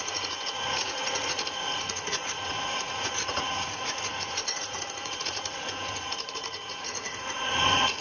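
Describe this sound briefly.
Electric hand mixer whirring as its beaters whip egg whites to a stiff meringue in a glass bowl.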